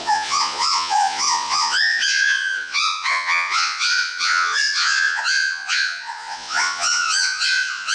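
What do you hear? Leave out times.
A litter of young puppies crying and whimpering, many short high-pitched squeals and whines overlapping without a break: the crying of pups calling for their mother.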